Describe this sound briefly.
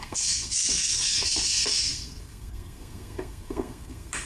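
Phillips screwdriver backing the screws out of a motorcycle's plastic air cleaner housing.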